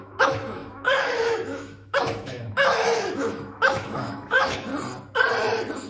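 Pomeranian barking repeatedly in excitement, about eight sharp barks roughly a second apart, each starting suddenly and fading out.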